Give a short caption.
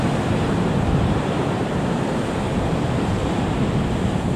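Wind buffeting the microphone over the rushing noise of airliner jet engines.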